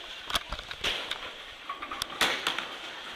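Bowling alley noise: a run of sharp clacks and thuds from balls and pins, the loudest about two seconds in, over a steady background hubbub.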